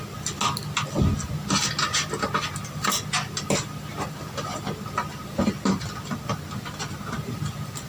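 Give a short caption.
Irregular light clicks and taps as a new LED backlight strip is handled and pressed by hand onto a TV's metal back panel, with a few sharper knocks among softer handling noise over a faint steady hum.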